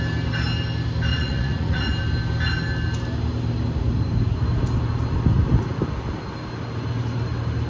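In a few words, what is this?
train bell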